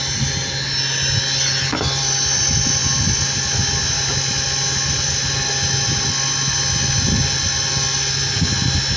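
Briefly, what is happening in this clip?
Homemade CNC router running while it cuts a board: a steady, high-pitched machine whine from its spindle and motors over a low hum.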